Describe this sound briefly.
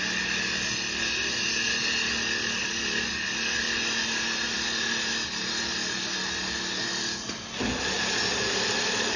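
CNC wood lathe running, its electric motors whining steadily over the hiss of the sanding wheel working a turning wooden blank.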